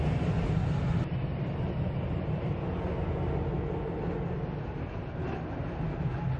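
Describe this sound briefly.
Work train of flatcars loaded with rail rolling past on the track: a loud, steady low rumble of wheels and cars.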